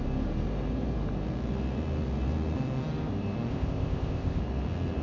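Airbus A320 cabin noise from a window seat over the wing: a steady jet-engine drone and low rumble while the airliner climbs out after takeoff.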